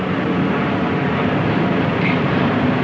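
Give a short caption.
Steady drone of bomber aircraft engines.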